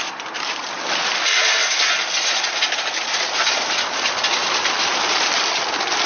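Lumps of charcoal poured from a paper sack, clattering and rattling into a stainless-steel barbecue charcoal tray in a long continuous pour, with the paper bag rustling.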